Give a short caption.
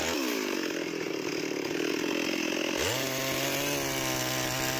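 STIHL two-stroke chainsaw running at high revs while ripping a log lengthwise.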